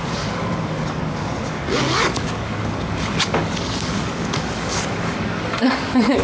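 A dress's back zipper being pulled up, one short zipping stroke about one and a half seconds in, with light handling clicks after it. Near the end a few short voice sounds are louder than the zipper.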